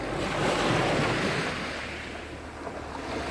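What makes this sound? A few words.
ocean waves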